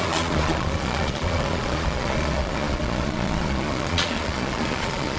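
A moving bus's engine running steadily, heard from inside the bus, along with the rattle of the body and fittings. Two short sharp clicks come through, one near the start and one about three and a half seconds in.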